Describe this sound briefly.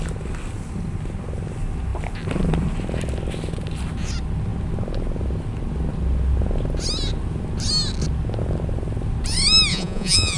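Steady low purring.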